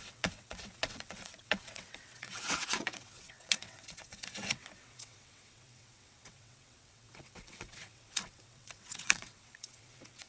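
Hands handling clear acrylic stamps on a plastic stamping platform: irregular clicks and taps of fingernails and stamps against plastic, with brief crinkly rustles of the stamp's plastic carrier sheet between about two and a half and four and a half seconds in.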